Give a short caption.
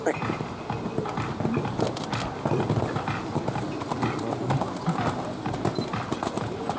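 Hoofbeats of a horse cantering on a sand arena.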